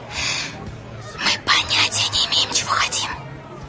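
A woman whispering close into a man's ear, the words breathy and hard to make out, for about three seconds.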